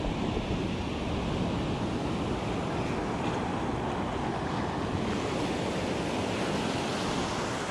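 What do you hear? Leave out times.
Ocean surf breaking and washing up over the shallows, a steady rushing noise, with wind blowing across the microphone.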